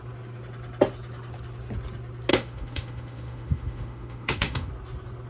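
Scattered sharp clicks and taps of a tablet and a folding stand being handled and set down on a desk, over a steady low hum.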